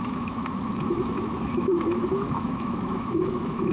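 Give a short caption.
Underwater coral reef soundscape: a continuous crackle of scattered fine clicks, typical of snapping shrimp, over a steady hum.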